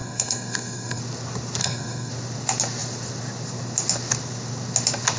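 About a dozen sharp, separate computer key and mouse clicks, several in quick pairs. They come as a cell range is selected and pasted, over a faint steady hum.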